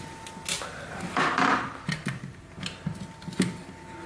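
Plastic housing of a Blue Gizmo BG32 infrared thermometer being handled and prised apart: a scatter of sharp plastic clicks and knocks, the loudest about one and a half seconds in.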